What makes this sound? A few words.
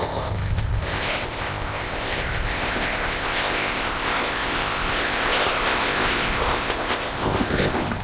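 sail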